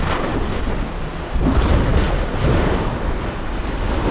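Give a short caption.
Strombolian explosion at Etna's Voragine cinder cone: a sudden deep rumbling blast.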